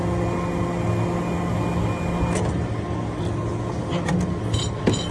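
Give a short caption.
Hydraulic metal-chip briquetting press running, its power unit giving a steady hum with held tones while the ram compresses the chips.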